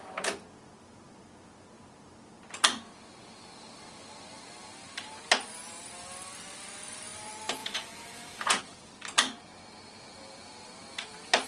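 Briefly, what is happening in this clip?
Akai GX-77 reel-to-reel tape deck operated by its transport buttons: sharp clicks and clunks as the keys are pressed and the transport engages and stops, and two spells of the reels fast-winding the tape with a hiss and a whine that rises in pitch.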